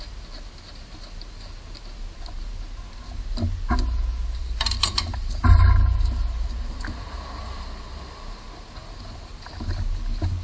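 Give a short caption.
Hands working the wiring and connectors on a starter motor: light handling noises and small clicks.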